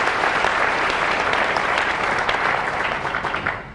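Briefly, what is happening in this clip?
Audience applauding.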